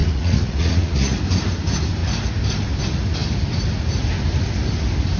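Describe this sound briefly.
WDG4 diesel-electric locomotive with its EMD 16-cylinder two-stroke engine passing at speed at the head of a freight train.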